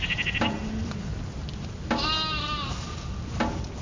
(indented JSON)
{
  "title": "Beselich Niedertiefenbach - meadow at night, sheep, electric fence",
  "date": "2012-07-01 23:25:00",
  "description": "meadow with sheep, quiet summer night, sound of a electric fence generator. huge impact of a single car driving by",
  "latitude": "50.45",
  "longitude": "8.14",
  "altitude": "230",
  "timezone": "Europe/Berlin"
}